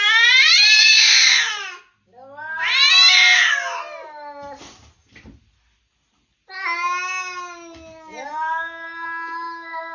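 Domestic cats yowling at each other in a standoff. Two long yowls rise and then fall in pitch, and after a pause of about two seconds comes a long, low, drawn-out yowl.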